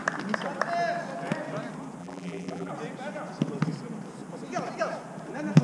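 Players' voices calling across a small-sided football pitch, with running footsteps on artificial turf and a few sharp knocks of the ball being kicked, the loudest near the end.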